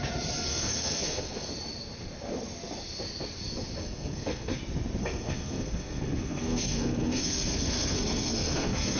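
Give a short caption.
Passenger train running on the track, heard from an open coach doorway.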